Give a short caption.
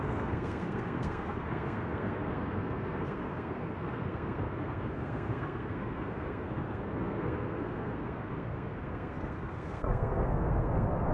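Lava fountain jetting from an erupting volcanic crater at Fagradalsfjall: a steady rushing rumble.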